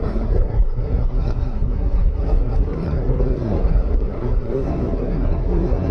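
SYM Husky 150 scooter's single-cylinder engine running at a steady cruise, with a steady hum over heavy wind rumble on the microphone.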